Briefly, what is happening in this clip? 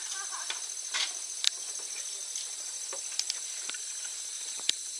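Steady high-pitched insect chorus of the rainforest, with scattered sharp clicks and taps throughout.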